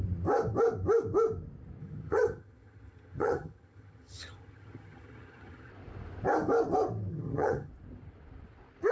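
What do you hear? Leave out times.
German Shepherd barking while watching out of a window, in quick runs of several barks with single barks between.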